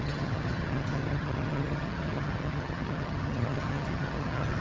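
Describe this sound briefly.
Heavy truck engine running steadily, a low hum under a wash of noise.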